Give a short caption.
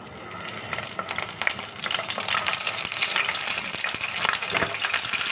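Hot mustard oil sizzling and crackling in a non-stick kadai as whole peeled pointed gourds (potol) are laid in to fry. It starts almost quiet.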